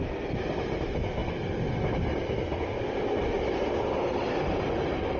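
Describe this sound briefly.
A diesel-hauled work train of tank, hopper and box wagons rolling past close by, wheels rumbling and knocking steadily over the rails.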